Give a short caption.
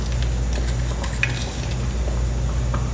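Metal measuring spoon clinking against a small salt dish and the rim of an enamelled pot as salt is measured and tipped in: a few light clicks.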